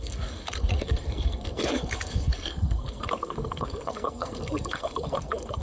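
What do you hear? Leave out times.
A person drinking water from a bottle made of ice: faint sloshing and gulping.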